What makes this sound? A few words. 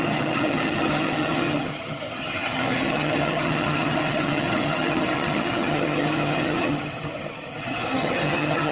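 truck engine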